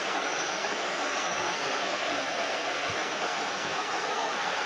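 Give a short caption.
Shallow stream running over stones in a riffle: a steady, even rush of water.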